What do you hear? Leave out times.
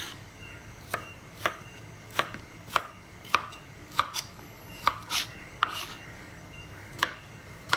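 Kitchen knife chopping cucumber on a plastic cutting board.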